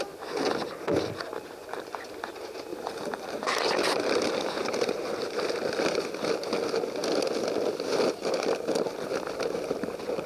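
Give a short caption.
A paper takeaway bag rustling and crinkling as it is carried close by.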